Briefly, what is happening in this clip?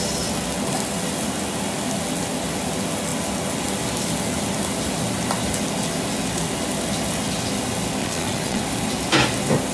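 Steaks and mushrooms sizzling steadily in a grill pan on an electric hob.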